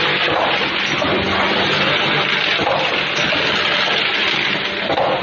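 Pharmaceutical packaging machinery running: a steady, loud mechanical noise with a low hum and a few soft knocks.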